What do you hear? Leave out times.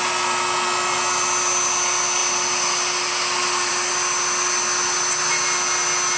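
CNC router cutting through wood as it surfaces away the waste of a glued-in inlay plug, with dust extraction pulling through the brush dust shoe.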